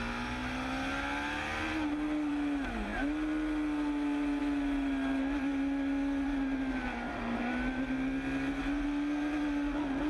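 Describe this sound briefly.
Suzuki GSX-R750 SRAD's inline-four racing engine heard close to its exhaust silencer at race speed. The revs climb again and again, with quick drops in pitch at each gear change and longer falls as it slows for corners.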